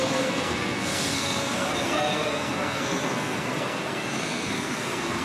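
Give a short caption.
Steady, dense room noise inside a restaurant, with faint clatter and scattered short squeaky tones over it.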